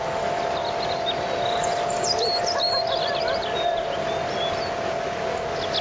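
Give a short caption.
A crystal harp of quartz crystal singing bowls rings with several long held notes overlapping. Many short bird chirps sound above it, over a steady rush of water from a small cascade.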